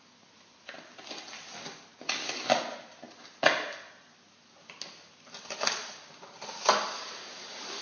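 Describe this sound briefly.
Tonkinese cat chewing and tearing at a cardboard box.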